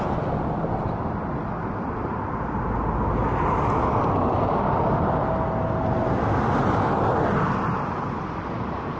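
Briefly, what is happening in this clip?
Fire engine's diesel running as it pulls out, a steady rumble with slow swells.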